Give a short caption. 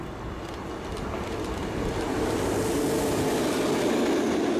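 Three coupled locomotives (Railexperts electric 9903, yellow NS 2400-class diesel 2454 and a green electric locomotive) running through a station without carriages.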